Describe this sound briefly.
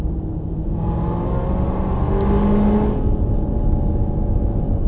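A car driving at highway speed: a steady low rumble of engine and road noise.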